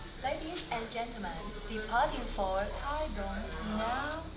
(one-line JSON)
{"title": "Lanyu Airport, Taiwan - At the airport", "date": "2014-10-28 13:41:00", "description": "At the airport", "latitude": "22.03", "longitude": "121.54", "altitude": "13", "timezone": "Asia/Taipei"}